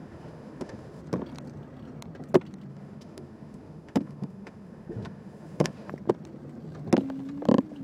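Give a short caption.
Daihatsu Fourtrak 4x4 creeping over rough off-road ground, heard from inside the cab: a steady low engine hum with scattered sharp knocks and rattles as it bumps along.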